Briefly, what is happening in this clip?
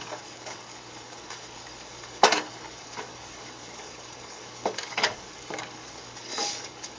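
Black plastic spatula stirring asparagus in a metal frying pan, knocking and scraping against the pan with sharp strokes.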